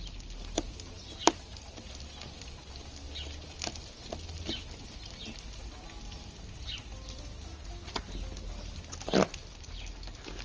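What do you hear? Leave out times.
Diced potatoes frying in a pan over a small wood-burning camp stove: a low sizzle broken by frequent sharp, irregular pops and crackles.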